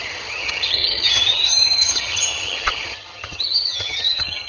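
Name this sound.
stream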